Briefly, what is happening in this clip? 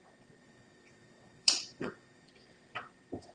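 Plastic pluggable wire connectors and cables being handled and plugged in by hand.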